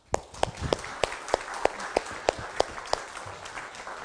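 Congregation applauding. One person's claps stand out, loud and even at about three a second, for the first three seconds, over the softer clapping of the room.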